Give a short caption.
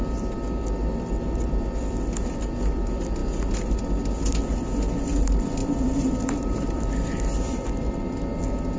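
Inside an Airbus A320neo cabin while taxiing: a steady low rumble and an even engine hum at idle.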